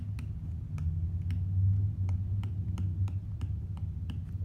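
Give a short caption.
Apple Pencil's hard plastic tip tapping and clicking on the iPad Pro's glass screen during handwriting.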